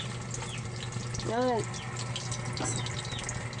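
Steady sizzle and hiss of hot dogs frying in a wok on a portable butane gas stove, with small ticks and pops throughout.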